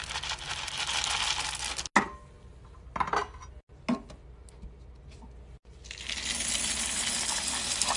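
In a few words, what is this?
wax beads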